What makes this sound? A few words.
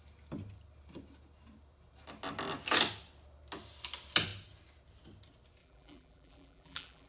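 kindling splitting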